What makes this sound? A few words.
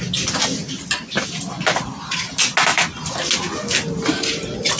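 handling noise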